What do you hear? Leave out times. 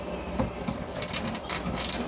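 Irregular clicks and knocks.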